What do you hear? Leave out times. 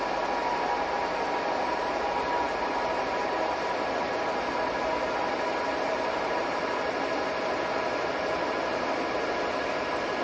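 Metal lathe running steadily, its cutting tool turning down a stainless steel shaft with coolant spraying onto the work: a steady whine over a hiss.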